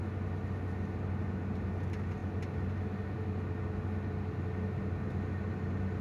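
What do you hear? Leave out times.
Mercedes-Benz Tourismo coach on the move, its diesel engine and road noise heard from inside the cabin as a steady low rumble.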